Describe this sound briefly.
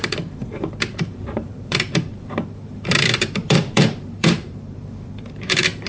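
Plastic Lego Technic freewheel mechanisms turned by hand.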